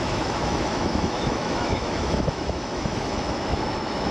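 Wind buffeting the microphone of a camera on a moving vehicle, mixed with vehicle and road noise.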